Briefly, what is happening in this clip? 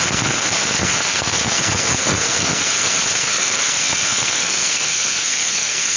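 Aluminium pressure cooker whistling as its weight lifts and vents steam.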